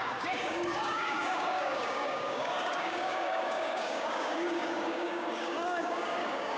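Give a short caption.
A futsal ball being kicked and bouncing on a wooden gym floor, mixed with many voices shouting from the players and spectators and echoing through a large indoor hall.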